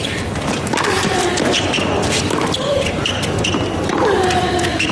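Tennis rally on a hard court: a racket strikes the ball and the ball bounces every second or so, with tennis shoes squeaking on the court surface between shots.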